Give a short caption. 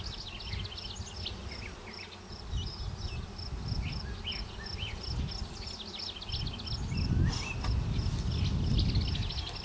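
Honeybee colony humming from the open hive as frames are worked, a calm colony that is not loud.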